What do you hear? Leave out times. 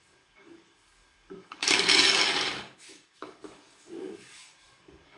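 Dry almonds rattling as they are poured and handled in a plastic measuring cup.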